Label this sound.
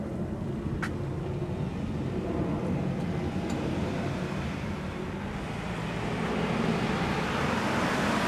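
car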